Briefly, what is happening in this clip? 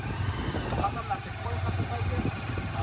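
Small motorcycle engine of a passenger tricycle running steadily at low speed, heard from inside the tricycle, with people talking over it.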